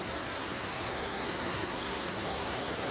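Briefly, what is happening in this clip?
A large waterfall falling onto rocks, a steady, even rush of water.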